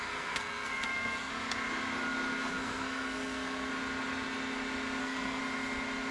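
Valve seat cutting machine running, a steady motor hum with a higher whine over it, as its cutter takes the 75-degree cut that opens up the throat beneath a valve seat in an aluminium cylinder head. Two light clicks about a half and one and a half seconds in.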